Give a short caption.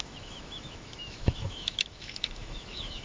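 Chickens clucking and chirping in quick runs of high notes, with a few sharp knocks and clicks as the coop's wooden door and latch are opened.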